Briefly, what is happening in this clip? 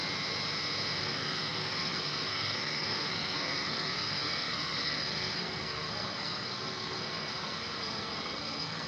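Large electric pump motors in a chiller plant room running.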